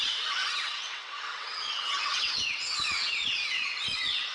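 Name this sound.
birds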